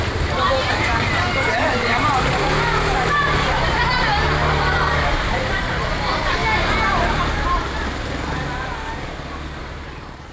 The end of the course the students leave school, Zoom H4n+ Soundman OKM II